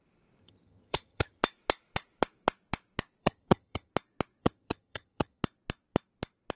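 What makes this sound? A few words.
hammer and chisel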